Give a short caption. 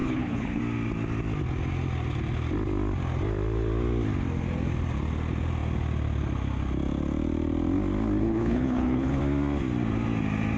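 Husqvarna FC250's 250 cc four-stroke single-cylinder engine, heard from on the bike as it is ridden on a motocross track.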